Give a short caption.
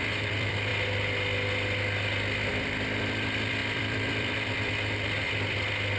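Onboard sound of a junior champ racing kart's small engine running hard at racing speed. Its pitch shifts a little up and down through the corners.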